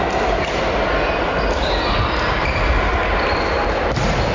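Busy sports-hall din: many voices mixing and echoing, with scattered sharp clicks of badminton rackets hitting shuttlecocks on several courts.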